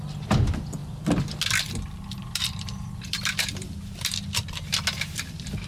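A car's rear door opening with a thump about half a second in, then a seat belt being pulled out and handled: short clicks and rustles of the webbing and buckle, over a steady low hum.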